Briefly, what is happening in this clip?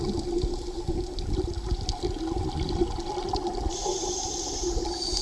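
Underwater sound from a diving camera.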